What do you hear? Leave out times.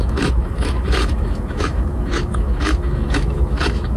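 A person biting into and chewing a crunchy chip with bean dip.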